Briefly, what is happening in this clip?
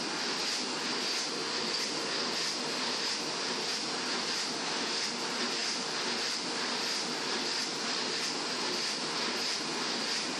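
Heidelberg Speedmaster 102 SP six-colour sheetfed offset press running: a loud, steady mechanical din with a high hiss over it.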